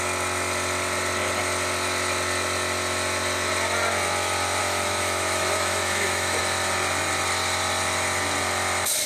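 Steady hum of a motor running at an even pitch, which cuts off suddenly with a sharp click near the end.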